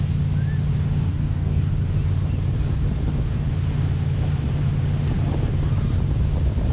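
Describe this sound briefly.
Motorboat engine running at a steady speed under way, a constant low hum, with water rushing and wind buffeting the microphone.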